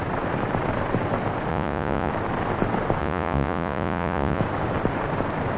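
Steady hiss with faint scattered crackles: the surface noise of an old film soundtrack.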